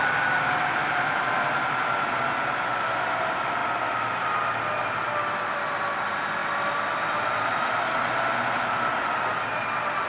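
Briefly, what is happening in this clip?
A 1986 Kenworth C500's Cummins NTC 300 diesel running steadily while its PTO-driven hydraulic hoist lowers a roll-off container onto the bed, with a whine that slowly wavers up and down in pitch.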